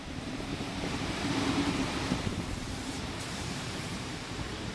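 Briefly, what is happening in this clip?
A PKP Intercity passenger train hauled by an EP07 electric locomotive rolling past: a steady rumble and clatter of wheels on rail.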